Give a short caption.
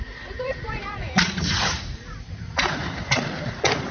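Fireworks going off: a string of sharp bangs.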